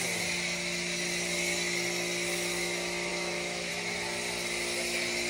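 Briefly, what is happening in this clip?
Pressure washer spraying detergent foam through a foam cannon onto a car: a steady hiss of spray over the even hum of the washer's motor and pump.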